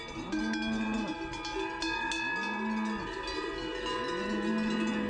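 Many cowbells on a moving herd of cattle clanking and ringing together as the cows are driven along, with cows mooing three times, each moo under a second.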